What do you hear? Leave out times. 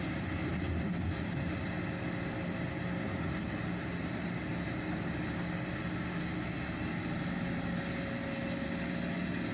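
Diesel engine of a Hitachi Zaxis 210F hydraulic excavator running steadily as it digs earth and swings loads into a dump truck.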